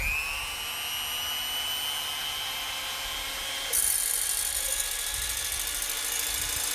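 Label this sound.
hand mixer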